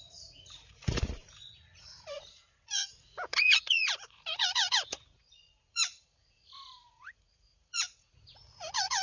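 Green Indian ringneck parakeets calling: a run of warbling, squawking calls in quick succession around three and a half to four and a half seconds in and again near the end, with short sharp chirps and a brief rising whistle between them. A short burst of noise comes about half a second in.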